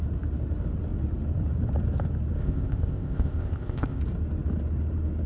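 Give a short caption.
UAZ-452 "Furgon" van driving on an unpaved dirt track: a steady low engine and road rumble, with occasional light knocks and rattles.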